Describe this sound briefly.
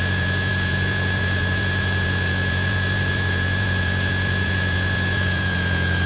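Cessna 162 Skycatcher's four-cylinder Continental O-200 engine and propeller running steadily, heard from inside the cockpit: a loud, deep drone with a steady high whine above it.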